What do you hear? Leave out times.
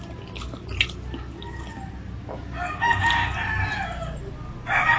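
Chickens calling, with a rooster crowing, in about four separate calls.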